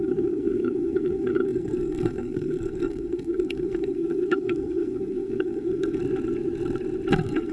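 Steady rushing wind and road noise from a moving bicycle, picked up by the bike-mounted camera, with a sharp knock near the end.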